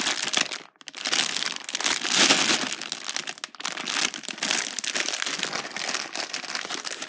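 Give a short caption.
Plastic candy bag crinkling and rustling as it is handled and opened, with two brief pauses.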